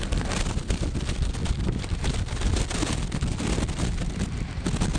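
Wind buffeting the microphone in a loud, crackling rumble, over an off-road 4x4's engine as it crawls over sandy mounds.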